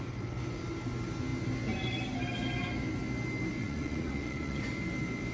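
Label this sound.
room hum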